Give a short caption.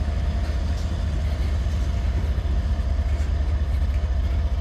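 CSX freight train rolling past at close range, mostly the cars after the locomotives: a steady low rumble with running wheel and car noise.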